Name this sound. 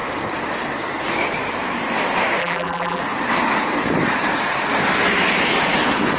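footsteps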